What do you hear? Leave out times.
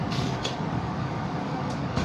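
Tokyo Metro Ginza Line 1000 series subway train running steadily through a tunnel, heard from inside the front car: an even rumble and hiss of wheels on rail.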